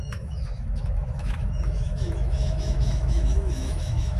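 Small cardboard retail box being opened and handled, with a few light clicks and scrapes of the flap, over a low rumble and faint high chirping in the background.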